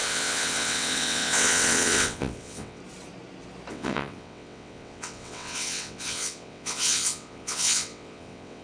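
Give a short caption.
Cordless drill drilling holes through a metal plate.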